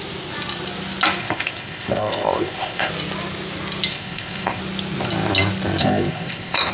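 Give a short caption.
Shrimp fritters frying in hot oil in a pan, a steady sizzle, broken by sharp clicks and taps as a utensil lifts the fritters out of the pan.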